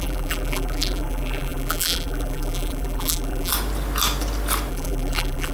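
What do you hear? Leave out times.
Close-up crunchy biting and chewing of crisp unripe green fruit: a scatter of sharp crunches, a few much louder than the rest, with softer chewing between them.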